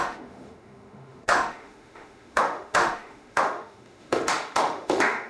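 A small group of men clapping in a slow clap. Single claps come more than a second apart at first, then quicken to about four a second near the end.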